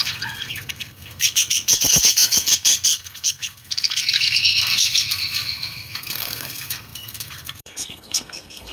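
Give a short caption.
Budgerigars chirping and chattering in rapid, high, warbling runs, with a few dull thumps mixed in.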